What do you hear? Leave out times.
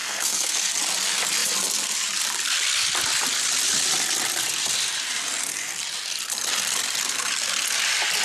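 Two 1:64-scale Hot Wheels die-cast cars, a 24 Ours and a 2011 Indy Car, rolling fast down a gravity race track with a steady rattling whir of small wheels on the track.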